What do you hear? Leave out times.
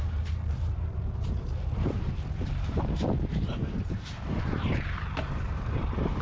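A steady low rumble with scattered footsteps and faint voices.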